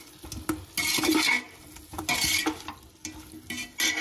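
Metal spoon stirring and scraping potato and cauliflower pieces in masala inside an aluminium pressure cooker. Two main scraping strokes come about a second apart, with a few light clicks of the spoon against the pot.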